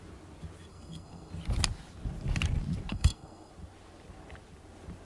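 A cat rubbing and bumping against the camera right at the microphone, making a cluster of knocks and rustling about one and a half seconds in that lasts over a second, with a few faint ticks afterwards.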